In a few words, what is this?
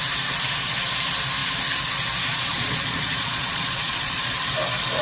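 water tap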